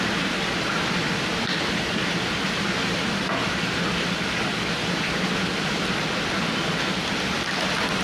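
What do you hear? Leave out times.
A steady hiss of background noise, with a few faint taps of a knife on a plastic cutting board as a fish is filleted.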